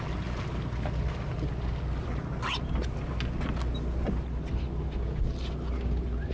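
Steady low hum of a sportfishing boat's machinery, with wind on the microphone and scattered clicks and knocks on deck. A short noisy burst comes near two and a half seconds in, and a sharp knock comes about five seconds in.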